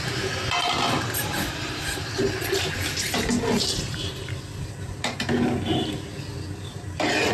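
Metal spatula clanking and scraping against a metal cooking pot while rice is stirred into the biryani liquid. The louder clanks come about a second in and again near the end.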